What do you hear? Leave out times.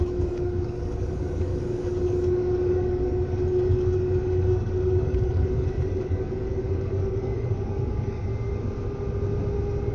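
Seibu 2000 series electric train running, heard from inside the passenger car: a steady low rumble from the wheels and track.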